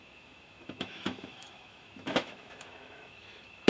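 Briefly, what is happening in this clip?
Steel parts of a Hardinge lathe collet closer clicking and knocking together as they are fitted by hand and with a screwdriver: several short, sharp clicks.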